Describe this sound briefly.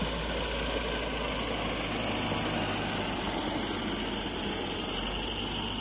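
Tractor engine running as the tractor approaches towing a trailer loaded with hay bales.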